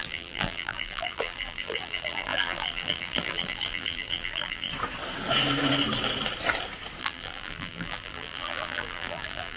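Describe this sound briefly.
A paddle stirring and dipping in shallow swamp water, with gentle splashing and lapping.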